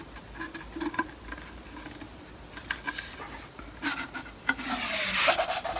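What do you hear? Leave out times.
Paper and card packaging rubbing and rustling as an art print is handled and slid out.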